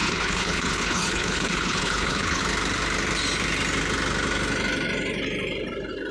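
Hino Dutro 300 truck's diesel engine idling steadily, its sound fading away over the last two seconds.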